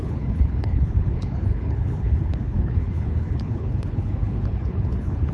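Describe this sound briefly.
Outdoor city ambience on a rooftop: a steady low rumble of distant traffic, with a few faint ticks scattered through it.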